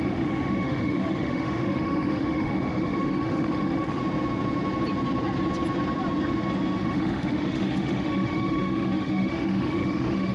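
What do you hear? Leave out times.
Inside a jet airliner cabin during the climb after takeoff: the steady roar of the engines and airflow.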